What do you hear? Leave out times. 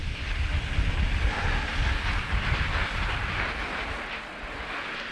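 Wind buffeting the microphone of a helmet camera on a fast mountain-bike descent, over the hiss and crunch of tyres on loose, dusty dirt.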